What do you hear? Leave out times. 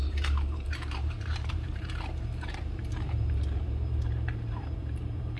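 A small dog crunching and chewing a hand-fed treat.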